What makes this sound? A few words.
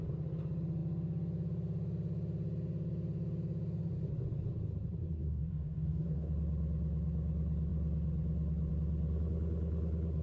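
car engine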